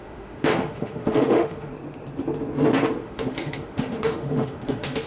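Irregular knocks and clatter of a metal timer-relay assembly and its wiring being handled and set down on a table, with about half a dozen sharp knocks, the loudest under half a second in.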